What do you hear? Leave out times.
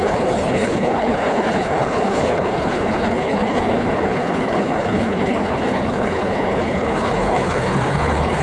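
KiHa 40 diesel railcar under way, its N-DMF13HZI diesel engine droning under a steady rumble of wheels on the rails.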